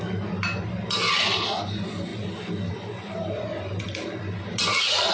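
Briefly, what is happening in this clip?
Metal ladle scraping and clinking against a metal wok while chicken in soy sauce is scooped into a plastic container.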